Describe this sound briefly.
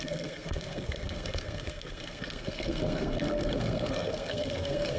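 Underwater sound heard through a camera housing.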